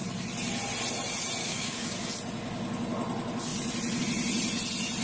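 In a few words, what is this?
spray gun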